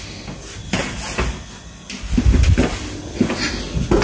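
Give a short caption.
Kitchen cabinet doors being handled.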